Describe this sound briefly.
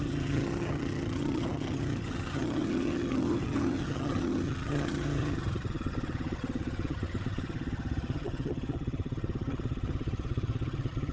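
Dirt bike engine running under way, its note rising and falling with the throttle as it is ridden along a trail.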